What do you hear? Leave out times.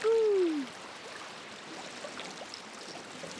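Steady rush of river water.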